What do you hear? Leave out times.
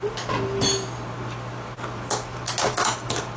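Takeout containers and a ceramic dish being handled on a plastic-covered table: scattered clicks and knocks of plastic lids and dishes being set down and opened.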